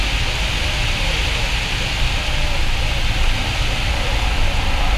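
Steady outdoor background noise: an even hiss with a low rumble underneath, and no clear birdsong.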